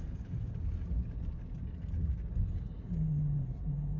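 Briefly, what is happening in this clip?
Car driving, heard from inside the cabin: a steady low rumble of engine and road.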